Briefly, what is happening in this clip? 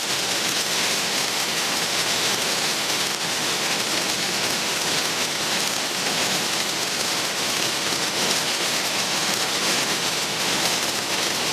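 Light hail falling steadily: a dense, even patter of small pellets striking plants, rocks and the surface of a garden pond.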